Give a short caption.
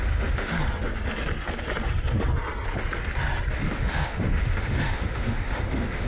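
Downhill mountain bike ridden fast over a dry dirt and gravel trail: steady wind rush on the microphone, with tyre noise and constant small knocks and rattles from the bike over the rough ground.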